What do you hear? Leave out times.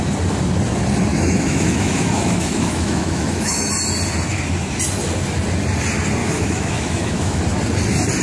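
Freight train of tank cars and covered hopper cars rolling past close by: a loud, steady noise of steel wheels running on the rails.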